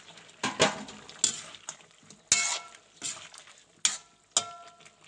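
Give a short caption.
Metal spatula stirring potato and cauliflower curry in a kadhai, scraping and clinking against the pan in irregular strokes. A few of the strikes leave a short metallic ring.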